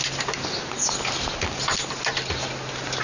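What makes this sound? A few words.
ratchet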